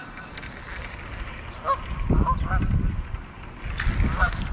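Geese honking: several short calls, one right at the start and a cluster about two to four and a half seconds in. A low rumble comes up about two seconds in.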